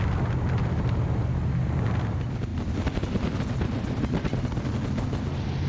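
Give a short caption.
Shelby Cobra roadster's V8 engine running with a deep, steady exhaust note through its side-exit pipes as the car drives along, with road and wind noise over it.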